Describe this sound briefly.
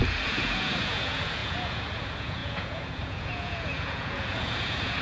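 Steady wind noise on the microphone.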